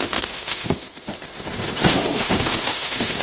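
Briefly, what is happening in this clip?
Plastic shrink-wrap on a cardboard box being slit with a box cutter and pulled off, crinkling and tearing, with scattered clicks and knocks as the box is handled.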